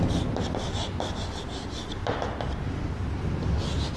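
Chalk writing on a chalkboard: scratchy strokes, with several short sharp taps as the chalk strikes the board.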